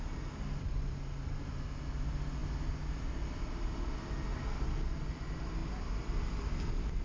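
Inside the cabin of a 2006 Ford E450-based minibus under way: steady engine drone mixed with road noise.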